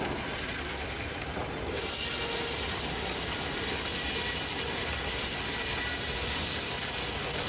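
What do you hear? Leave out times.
Belt-driven sawmill circular saw blade cutting through a log, a steady high whine over a ringing tone that wavers in pitch.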